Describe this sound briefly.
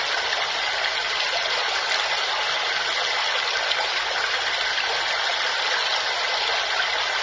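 Waterfall: a steady, unbroken rush of falling water that holds even throughout.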